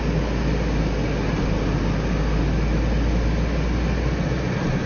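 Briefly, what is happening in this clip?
Land Rover Defender 110 heard from inside the cab while driving on a muddy dirt track: a steady engine drone with tyre and road noise.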